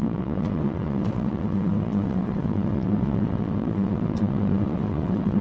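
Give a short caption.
Car driving at a steady speed: even tyre and road noise with a steady low hum.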